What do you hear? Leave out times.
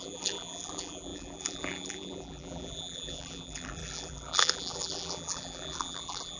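Close-miked eating: chewing and crunching of raw vegetables and fried snacks.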